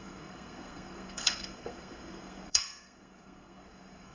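Metal clinks from a hook tool and exhaust spring being worked at the exhaust joint of a UL Power 350iS engine. There is a light clink about one and a half seconds in, then a sharp metallic snap just before three seconds in, the loudest sound.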